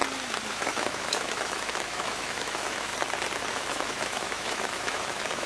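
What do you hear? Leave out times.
Heavy rain falling steadily, a dense, even patter of countless drops.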